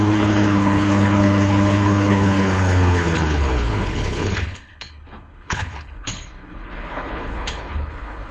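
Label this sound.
brush cutter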